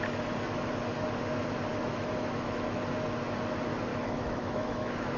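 Steady hiss with a faint, even low hum: room tone, with nothing changing through the moment.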